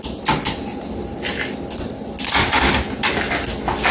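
Knife cutting beeswax comb loose along the inside of a wooden hive frame, making a string of small, irregular clicks and ticks. There is a louder cluster of clicks about two and a half seconds in.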